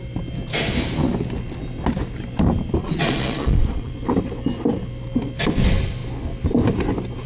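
Handling of car A/C evaporator coils: scattered sharp knocks and clicks, with a few short spells of rustling.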